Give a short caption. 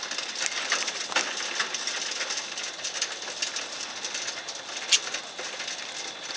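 Budgerigars chirping in short scattered calls, with wings flapping close by.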